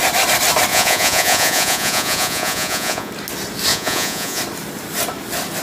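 An Asian pear being rubbed up and down a metal box grater, a faint steady run of quick rasping strokes as the fruit is grated to pulp and juice.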